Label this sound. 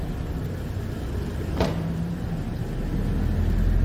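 engine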